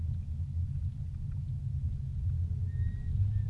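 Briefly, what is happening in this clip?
Car engine and tyre rumble heard from inside the cabin while driving on a paved road.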